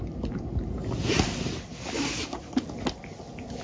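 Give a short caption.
A cat crunching and chewing dry kibble treats from a bowl, with irregular sharp crunches.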